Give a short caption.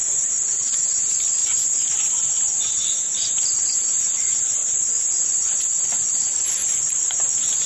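Steady high-pitched drone of insects, crickets or similar, with scattered short bird chirps.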